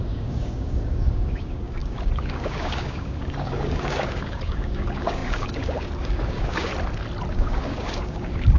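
Double-bladed kayak paddle dipping and swishing through floodwater, a stroke every second or two, over a steady low rumble of wind on the microphone that gusts louder near the end.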